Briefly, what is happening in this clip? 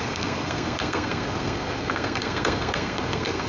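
Scattered light clicks and taps of 16-gauge solid copper wire and a hand tool against the plastic and screw terminals of a push-button control box as the wire is fitted.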